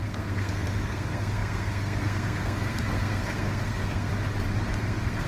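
A steady low hum with an even hiss behind it, unchanging throughout; no cutting or clear motor note stands out.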